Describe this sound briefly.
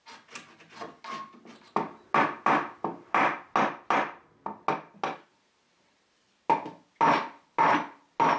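Soft-faced mallet striking a wooden block to knock apart the glued joints of an antique wooden table.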